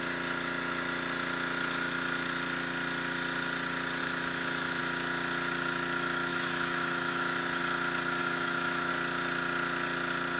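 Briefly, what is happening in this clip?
High-pressure washer running, its motor and pump humming steadily under the hiss of the water jet blasting the bluestone base and paving.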